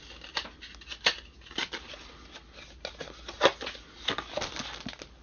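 Light clicks and rustling of a small cardboard pin card and enamel pin being handled and worked open, with a few sharper clicks now and then.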